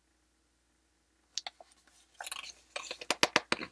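Pages of a picture book being turned by hand: quiet for about a second and a half, then paper rustling and a quick run of crisp crackles and taps near the end.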